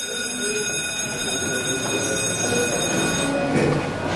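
A school bell rings with a steady, shrill, many-toned sound and stops about three and a half seconds in, calling students into class. Under it, a room of students moves about and chatters.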